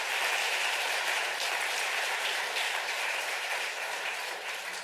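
Lecture-hall audience applauding at the end of a talk, dying away toward the end.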